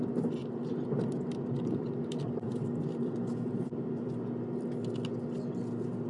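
Steady rumble and constant hum inside a Japanese train carriage, with small clicks and crunches of eating with wooden chopsticks close by.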